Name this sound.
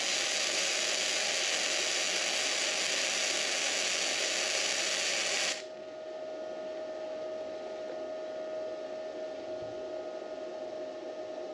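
welder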